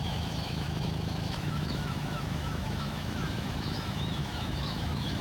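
Domestic cat purring in a low, steady rumble, with faint, quick bird chirps played through a tablet's speaker in the latter part.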